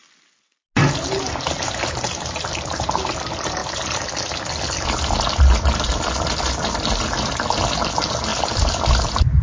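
Chicken karahi simmering in a pan of tomato sauce, bubbling steadily with small crackles. It begins after about a second of silence and cuts off suddenly near the end, leaving a few dull low thumps.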